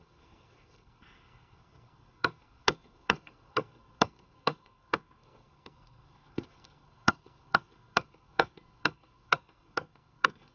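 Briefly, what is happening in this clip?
Dawson Raider 5 fixed-blade knife chopping into a wooden stick.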